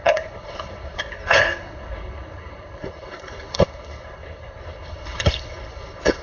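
Canned diced tomatoes sliding and plopping wetly out of a metal can into a slow cooker's crock, with a few short knocks of the can, the loudest about a second in and a cluster of smaller clicks near six seconds as a second can is emptied.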